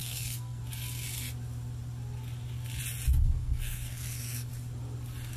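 Double-edge safety razor (Timeless, scalloped head) scraping through lathered stubble on the neck and chin: about four or five short raspy strokes, each around half a second long. A single low thump about halfway through is the loudest sound, over a steady low hum.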